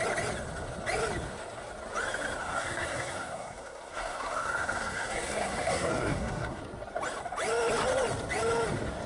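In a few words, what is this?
RC car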